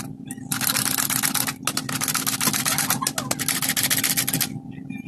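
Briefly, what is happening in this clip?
Wire whisk beating a runny kefir batter in a plastic bowl.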